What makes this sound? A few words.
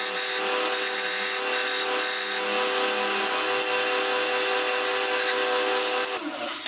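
drill press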